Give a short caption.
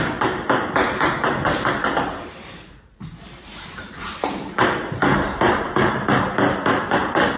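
Table tennis ball bouncing repeatedly.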